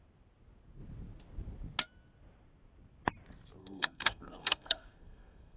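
A single suppressed shot from a Ruger Precision Rimfire .22LR bolt-action rifle with subsonic standard-velocity ammunition, a sharp muffled pop about one and a half seconds in. About a second and a half later comes a quick series of metallic clicks as the bolt is worked to eject the case and chamber the next round.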